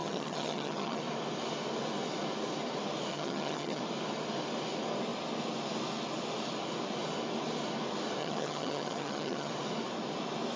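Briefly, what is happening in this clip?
Gas kitchen blowtorch burning with a loud, even hiss as it sears a black cod fillet.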